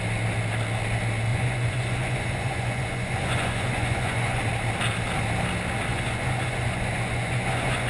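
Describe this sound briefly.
Scooter engine running steadily while riding, with wind rushing over the microphone.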